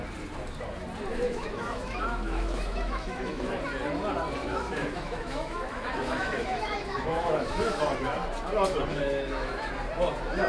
Schaerbeek, Rue de lAgriculture, Groupe scolaire Georges Primo School
Schaerbeek, Rue de lAgriculture, Groupe scolaire Georges Primo.
Children and parents, bring the noise!